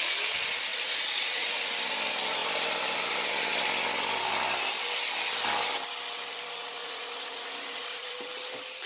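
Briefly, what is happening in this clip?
Electric saw cutting a laminate floorboard.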